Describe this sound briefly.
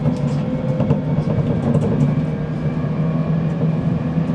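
Aoimori Railway 701 series electric train accelerating away from a station, heard from inside the rear cab: the motor whine rises slowly in pitch over the rumble of the wheels on the rails, with a few clicks over rail joints.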